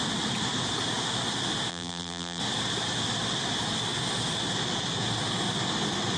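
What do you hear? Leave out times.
Steady outdoor background noise.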